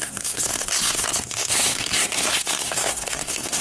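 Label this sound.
card wrapper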